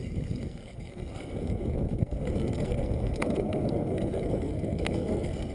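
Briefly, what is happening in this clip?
Wind buffeting a GoPro's microphone and mountain-bike tyres rolling fast over a dirt downhill trail, a steady low rushing with a few sharp clicks from the bike.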